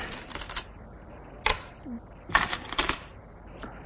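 Go stones clicking on a wooden Go board as moves are laid out, in several bursts of sharp clicks: a cluster about a second long at the start, a single click, another cluster about three seconds in, and a last click near the end.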